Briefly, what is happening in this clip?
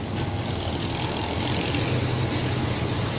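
Isuzu GXZ truck's diesel engine heard from inside the cab, running steadily under road noise.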